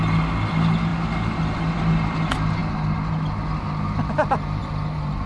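A tractor engine running steadily, a constant low drone throughout. About two and a half seconds in comes a single sharp click: an iron striking the golf ball on a chip shot.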